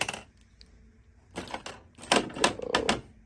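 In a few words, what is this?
battery compartment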